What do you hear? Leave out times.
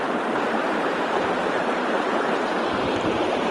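Shallow river rushing over rocks in small rapids.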